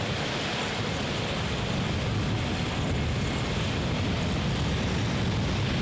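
Steady low outdoor rumble with a fainter hiss above it, even throughout, with no distinct knocks or engine tones.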